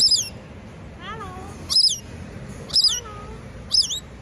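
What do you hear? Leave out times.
Pet parrot screeching.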